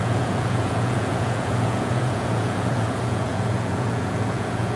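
An 18,000 BTU through-the-wall air conditioner with a Tecumseh AW series compressor running steadily. It makes a low, even hum under a smooth rush of air, quiet for a unit of its size.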